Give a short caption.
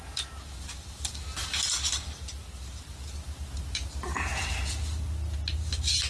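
Aluminium camp-cot poles and plastic feet clicking and clattering as they are pushed together by hand.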